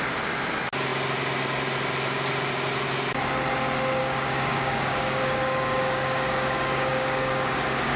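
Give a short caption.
Steady running of engines and machinery at a dry batch concrete plant while a truck mixer stands under the loading point, holding several steady humming tones.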